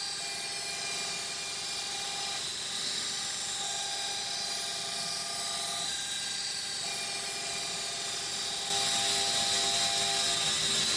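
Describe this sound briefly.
CNC router's spindle motor running steadily as it machines an MDF part on a vacuum fixture, with the vacuum running.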